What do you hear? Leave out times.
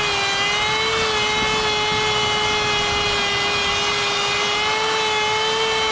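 Handheld electric rotary tool with a sphere burr grinding into wood, a steady high-speed whine. The pitch dips briefly over and over as the burr bites into the wood.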